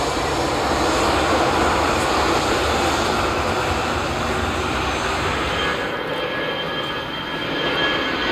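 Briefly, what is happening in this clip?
Airbus A320 jet engines running as the airliner taxies.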